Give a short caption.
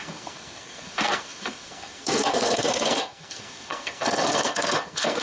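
Hammer tapping a punch to drive a new rear sight sideways into the groove of a Sig P320 pistol slide.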